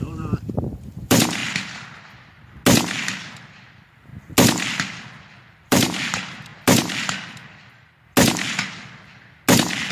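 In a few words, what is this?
rifle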